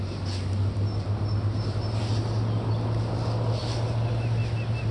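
Steady rushing of river water with a constant low hum beneath it. A bird chirps a quick run of about five short notes about four seconds in, with a few fainter, higher notes earlier.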